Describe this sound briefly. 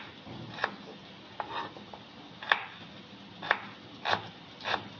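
Kitchen knife chopping garlic cloves and fresh ginger on a wooden cutting board.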